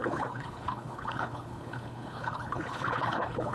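Water splashing and sloshing as a person swims through a hot tub, in irregular bursts that are busiest near the end. A steady low hum runs underneath.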